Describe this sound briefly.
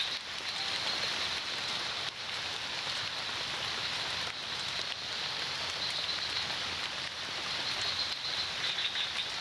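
Steady rain falling in a forest, with high, rapidly pulsed frog calls coming and going over the rain.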